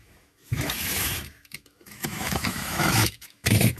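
A taped cardboard box being opened by hand: scraping, ripping sounds of cardboard and packing tape, then the flaps pulled apart with a few sharp knocks near the end.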